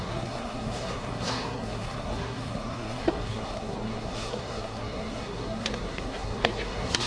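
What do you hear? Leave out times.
Steady machine hum of a restaurant kitchen, such as an exhaust fan or refrigeration.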